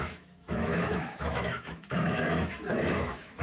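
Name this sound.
dog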